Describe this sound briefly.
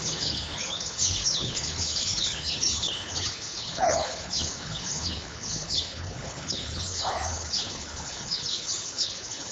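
Birds singing: a dense, continuous chorus of quick high chirps, with a few separate lower calls standing out.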